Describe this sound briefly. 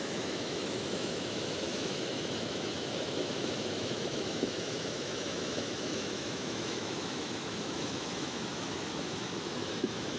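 Muddy floodwater rushing over a rocky road and down a channel, a loud, steady, unbroken noise.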